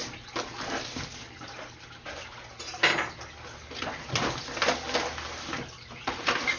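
Clear plastic wrap crinkling and rustling in irregular bursts as it is pulled and torn off a plastic tomato crater, with a sharper crackle about two and a half seconds in.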